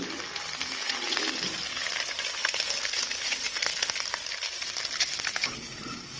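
Peeled boiled eggs frying in hot oil in an aluminium kadai: the oil sizzles steadily with a dense patter of small pops.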